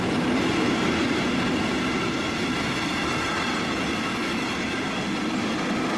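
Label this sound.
freight train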